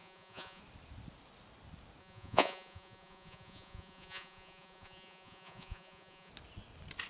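Hard heels of a Tomb of the Unknowns guard's shoes clicking on the stone plaza. One sharp, loud click comes about two and a half seconds in, then spaced clicks as he marches slowly, with several in quick succession near the end.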